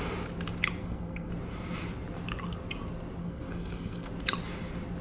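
Close-miked mouth sounds of someone eating Alfredo pasta: chewing with wet lip smacks and a few sharp clicks, the loudest about four and a half seconds in.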